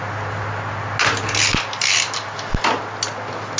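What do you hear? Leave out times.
Scattered metallic clicks and clinks of a ratchet, extension and spark plug socket being fitted onto a spark plug in an engine bay.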